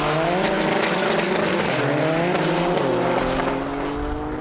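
Drag race launch: a diesel VW Golf Mk2 and a Porsche sports car accelerating hard side by side away from the start line. The engine pitch climbs and drops back at each of several upshifts, then runs on more steadily as the cars pull away.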